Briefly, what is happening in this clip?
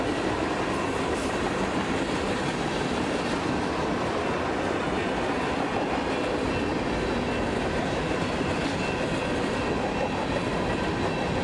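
Freight cars of a mixed manifest train (tank cars and covered hoppers) rolling past at speed: a loud, steady rumble with wheels clattering over the track.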